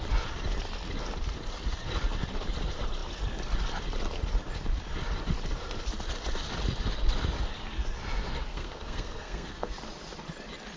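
Bike rolling fast down a rocky forest trail: tyres crunching over stones and the frame rattling in quick knocks, with wind buffeting the microphone. It eases off a little about nine and a half seconds in, then picks up again near the end.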